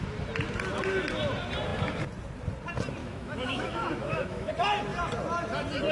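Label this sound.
football players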